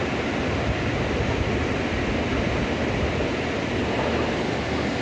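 Steady rushing noise of flowing river water, with wind buffeting the microphone.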